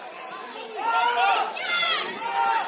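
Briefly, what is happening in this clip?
Voices shouting and calling at a football match, over background chatter.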